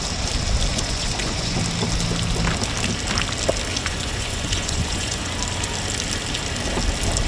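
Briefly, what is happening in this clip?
A faint, steady crackling hiss, with a few light clicks and scrapes from a fillet knife cutting along a tuna's backbone on a plastic cleaning table.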